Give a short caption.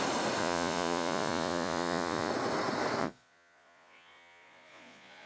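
Hot air balloon's propane burner firing.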